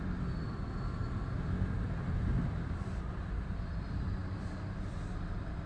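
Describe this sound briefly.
Car driving along a street.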